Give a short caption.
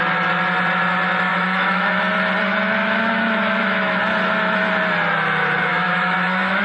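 FPV quadcopter's electric motors and propellers, heard from its onboard camera: a steady high buzz whose pitch rises and dips a little as the throttle changes.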